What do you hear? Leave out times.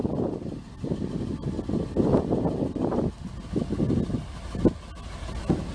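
International 446 V8 engine of a 1981 International F1924 grain truck running.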